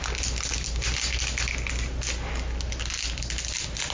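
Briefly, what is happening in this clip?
Thin plastic packaging crinkling and crackling in the hands as a clear sleeve of jeweller's saw blades is handled and opened.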